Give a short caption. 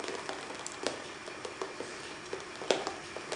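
Irregular small taps and clicks in a small room.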